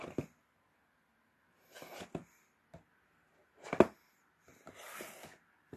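Small cardboard figure box being handled and turned over in the hand: six short scraping, rustling bursts, the loudest a sharp knock about three and a half seconds in.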